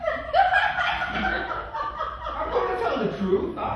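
A person laughing and chuckling without words.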